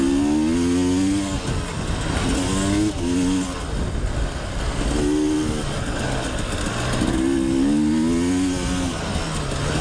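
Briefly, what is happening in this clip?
2018 KTM 300 TPI dirt bike's fuel-injected two-stroke single-cylinder engine under way, revving up in pitch over and over as the throttle is opened and dropping back between pulls.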